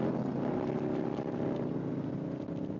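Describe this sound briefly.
Harley-Davidson touring motorcycle V-twin engines running at highway cruising speed, with wind rushing over the microphone.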